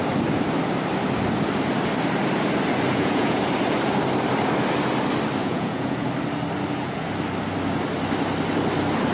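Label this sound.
surf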